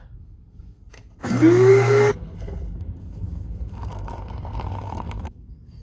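Electric blade coffee grinder motor whirring up to speed in a short loud pulse of under a second, its whine rising and then holding, about a second in. A quieter, softer rushing noise follows for about three seconds.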